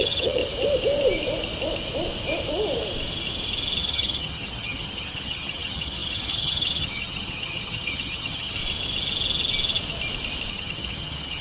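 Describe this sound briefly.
Night chorus of evenly repeating high chirps from insects or frogs.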